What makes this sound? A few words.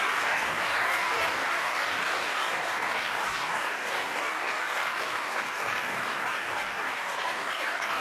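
applause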